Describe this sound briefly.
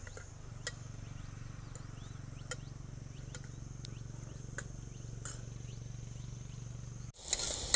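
Sliced onions sizzling as they fry in oil in an aluminium pressure cooker, with a steel ladle stirring and clicking against the pot.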